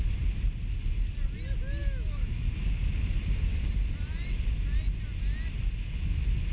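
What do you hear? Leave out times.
Wind buffeting the microphone of a camera carried on a paraglider in flight: a loud, steady rumble, with a few faint short chirps now and then.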